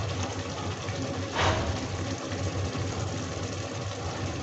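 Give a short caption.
Chicken curry bubbling and sizzling in a steel kadhai, a steady hiss.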